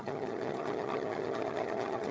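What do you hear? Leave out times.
Electric domestic sewing machine stitching a straight seam at a steady speed. It starts a moment in, with a fast, even run of needle strokes.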